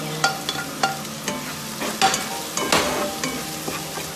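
Garlic, onion, ginger and chilies sizzling in annatto oil in a frying pan while a wooden spatula stirs and scrapes them, with scattered sharp taps of the spatula; the two loudest come a little past two seconds and near three seconds in.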